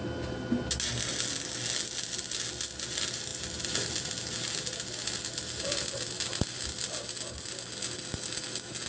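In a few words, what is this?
welding arc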